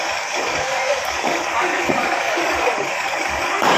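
Indoor cricket net practice: a steady hall hum with scattered low voices, and one loud, sharp crack of a cricket ball near the end.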